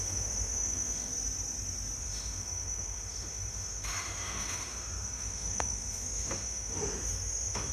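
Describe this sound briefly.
Crickets trilling in one steady, high, unbroken tone, over a low background rumble with a few soft knocks.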